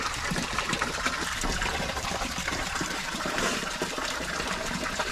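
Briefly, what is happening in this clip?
Water running and splashing steadily in a canyon stream after monsoon rain, an even rushing hiss with small splashes through it.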